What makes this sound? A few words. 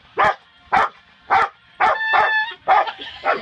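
dog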